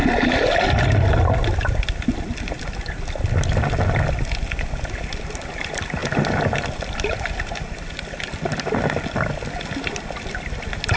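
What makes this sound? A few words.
water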